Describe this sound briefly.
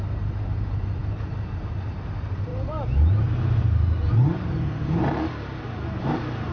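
Car engines idling at the line.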